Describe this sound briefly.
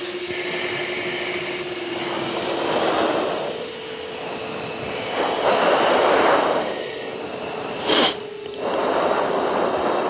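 A pilot's breathing through an oxygen-mask microphone on a hot-mic cockpit intercom.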